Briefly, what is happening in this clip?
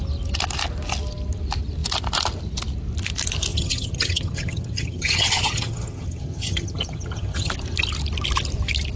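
Water splashing and sloshing in irregular bursts.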